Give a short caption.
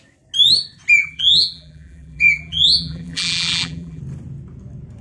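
Young oriental magpie-robin calling: short whistled notes that sweep upward, about seven in all in loose groups.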